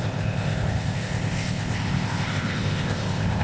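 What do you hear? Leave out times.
Airbus A320's twin jet engines at takeoff thrust during the takeoff roll on a wet runway: loud, steady jet noise with a deep rumble underneath.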